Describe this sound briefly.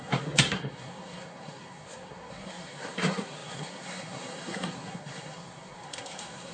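Metal baking tray knocking and scraping against the oven shelf as it is slid into the oven.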